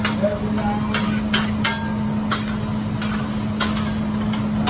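Metal spatulas clicking and scraping on a steel hibachi griddle: a series of sharp, irregular metallic clicks over a steady low hum and hiss.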